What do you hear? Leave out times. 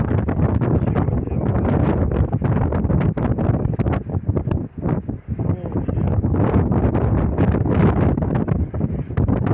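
Strong, gusty wind buffeting the microphone: a loud, uneven rush that briefly drops away a few times.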